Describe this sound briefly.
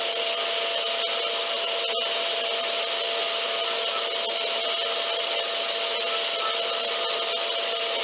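Wood lathe running with a steady hum while a hand-held turning tool cuts a spinning olivewood blank, a continuous scraping hiss as shavings come off.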